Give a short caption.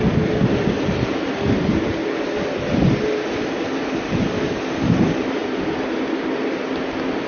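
Mountain bike rolling at speed on asphalt, giving a steady tyre hum.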